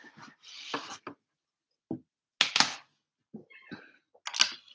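Irregular handling noises: about six short clicks, knocks and rustles with quiet gaps between them, including one low knock a little over one and a half seconds in.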